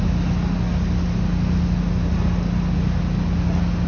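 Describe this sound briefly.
Heavy drilling-rig machinery running with a steady low drone and a strong hum.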